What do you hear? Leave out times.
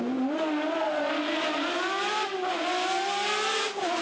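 Historic rally car engines at full throttle on a tarmac stage, the pitch climbing through the revs and dropping at each gear change or lift for corners.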